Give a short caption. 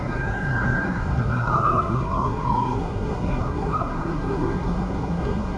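Police car siren wailing: one slow rise and long fall in pitch.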